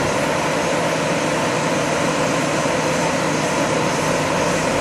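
River water rushing over a wide series of shallow rock ledges, a steady, unbroken rush.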